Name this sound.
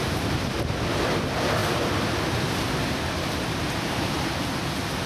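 wind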